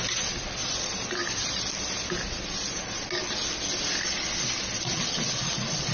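Wire hand whisk beating a thick yogurt marinade in a bowl: a steady wet stirring with sharp clicks about once a second as the whisk knocks the side of the bowl.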